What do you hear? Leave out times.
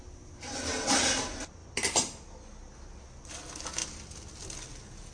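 Parboiled rice and its boiling water poured from a steel pot into a stainless steel colander.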